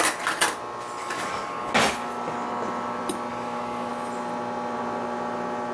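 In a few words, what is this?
utensils on pot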